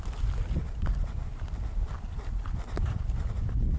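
Low, uneven rumble and knocking on a handheld phone's microphone while walking outdoors, typical of wind and handling noise, with a few sharp clicks, one near the start and one about three seconds in.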